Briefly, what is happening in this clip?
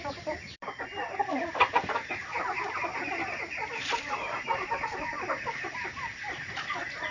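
A flock of chickens clucking.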